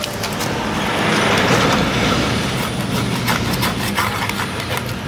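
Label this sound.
scraping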